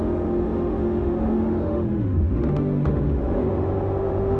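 Yamaha YZF-R1M's crossplane inline-four (CP4) running under way through an Akrapovic exhaust: a steady engine note that drops in pitch about two seconds in as the throttle closes, then picks back up and holds.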